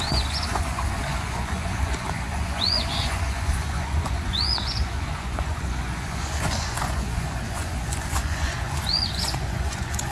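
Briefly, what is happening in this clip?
A bird giving short, high chirps.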